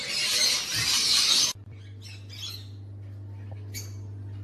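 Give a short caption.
Pet parrots in a shop chattering, squawking and chirping together, with a few rising chirps. After a sudden cut, only a steady low hum remains, broken by scattered short squawks and chirps from a young hand-reared galah being held.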